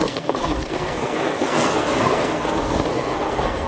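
Fat bike's 26x4.8 Maxxis Colossus tyres rolling over loose gravel and rock, a steady crunching rush mixed with wind noise on the microphone.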